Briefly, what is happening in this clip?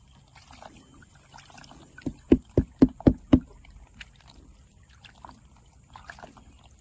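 Water splashing and trickling as a hand washes gravel in a plastic gold pan over a basin of water.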